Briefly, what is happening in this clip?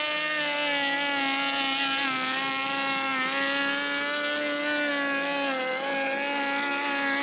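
Handheld electric power tool running along the edge of OSB roof boards.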